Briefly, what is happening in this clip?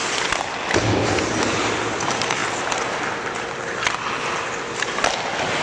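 Hockey skates scraping and carving across the ice, with repeated sharp clacks of sticks striking pucks and pucks hitting the goalie, posts and boards.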